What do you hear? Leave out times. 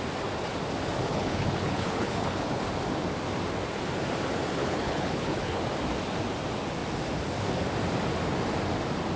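Sea waves breaking and washing over a shore of rounded cobbles and pebbles.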